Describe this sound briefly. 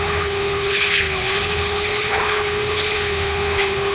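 Air-powered dual-action sander running at a steady speed and sanding a car body panel: a constant whine over the hiss of the pad on the paint.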